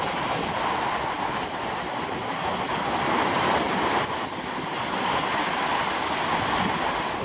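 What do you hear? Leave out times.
Ocean surf breaking and washing up a sandy beach, a steady rush that swells gently, with wind blowing across the microphone.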